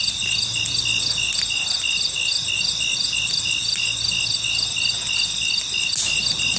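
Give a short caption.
A steady, pulsing chorus of crickets.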